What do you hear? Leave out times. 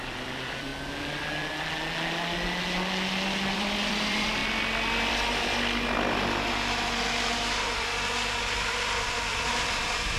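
XLPower Specter 700 V2 radio-controlled helicopter spooling up.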